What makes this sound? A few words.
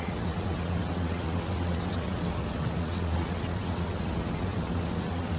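insects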